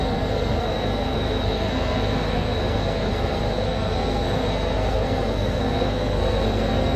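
Steady mechanical drone of the FRS Vac1450 mobile drilling-fluid processing plant running, its pumps and vacuum filter system at work, with a thin steady high whine over the low rumble.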